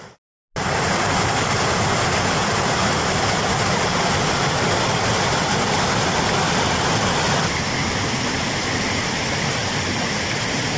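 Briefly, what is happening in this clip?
Water rushing steadily through and over a beaver dam of sticks in a small stream.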